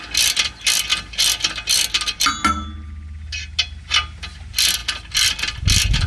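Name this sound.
ratchet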